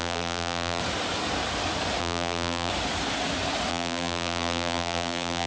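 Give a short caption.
Fast-flowing rocky mountain stream rushing over boulders, a steady rush that grows gradually louder.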